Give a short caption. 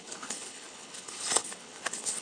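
Origami paper rustling as it is folded and creased by hand: faint, scattered rustles.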